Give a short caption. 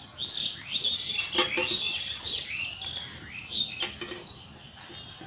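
Small birds chirping and calling over and over in the background, with a few sharp clicks as duck eggs are set down in an aluminium pot of water.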